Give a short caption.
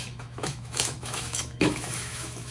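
A sheet of matte contact paper being handled, crinkling and rustling in a run of quick, sharp clicks.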